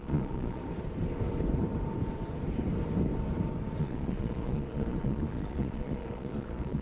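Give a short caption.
Wind turbines running.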